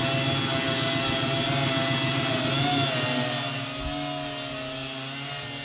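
Random orbital sander with a dust-extraction hose running steadily against a fiberglass sailboat hull, a continuous high whine over rough grinding noise, sanding the bottom down for an epoxy repair. The pitch dips briefly about three seconds in, and the sound gets a little quieter about a second later.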